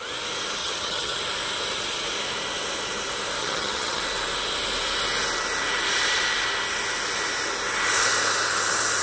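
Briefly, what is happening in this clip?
Handheld hair dryer blowing on long wet hair.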